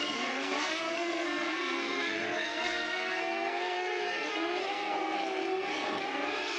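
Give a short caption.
Several 600cc micro sprint cars racing together, their motorcycle-type engines revving high and rising and falling in pitch as they run through the turns and down the straights, the engines overlapping throughout.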